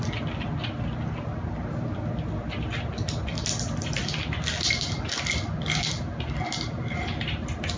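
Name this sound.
dog toy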